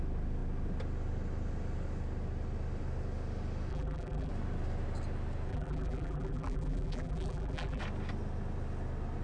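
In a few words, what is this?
car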